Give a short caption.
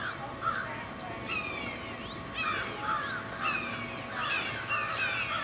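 A dense chorus of wild birds calling, with crows cawing: many short, overlapping calls over a faint steady hum.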